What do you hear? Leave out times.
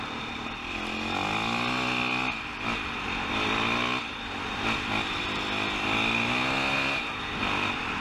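KTM 525 XCW dirt bike's single-cylinder four-stroke engine under way, its pitch rising and falling again and again as the throttle is opened and closed.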